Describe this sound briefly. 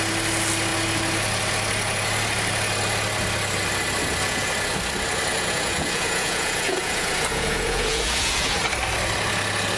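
A few knocks.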